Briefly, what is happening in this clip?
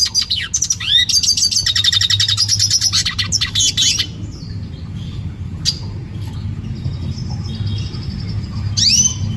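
Male red siskin singing.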